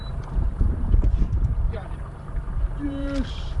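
Wind rumbling unevenly on the microphone aboard a small boat, loudest about a second in, with a few faint clicks. A man's short hum comes about three seconds in.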